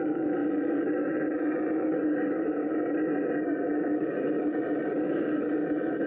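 Bolivian red howler monkey roaring: one long, unbroken low howl that holds steady throughout.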